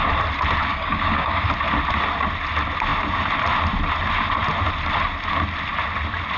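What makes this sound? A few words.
water splashing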